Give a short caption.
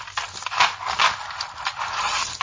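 Tangled costume-jewelry necklaces and bracelets being handled and pulled apart by hand: an irregular run of small clicks and rustling as chains, beads and clasps knock together.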